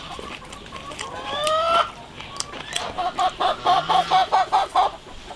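Chicken calling: a rising squawk, then a fast run of about ten clucks.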